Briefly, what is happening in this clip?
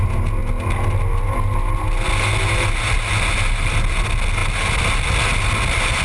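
Ford Mustang's engine running at speed on a track, heard through a camera mounted outside the driver's door and mixed with heavy wind and road rush.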